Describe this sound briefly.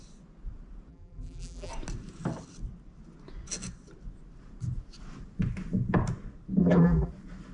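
Hand plane shaving a spruce violin bass bar down to thickness.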